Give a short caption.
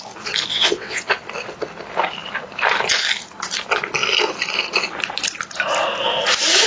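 Close-miked eating of Indomie goreng instant fried noodles: slurping noodles in through the lips and chewing with wet smacking mouth sounds. Dense quick smacks run throughout, with a few longer slurps in between.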